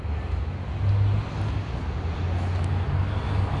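Steady low background rumble with a faint hiss above it, swelling briefly about a second in.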